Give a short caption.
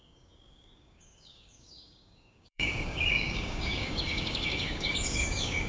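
Birds chirping and calling over a steady background hiss of ambience.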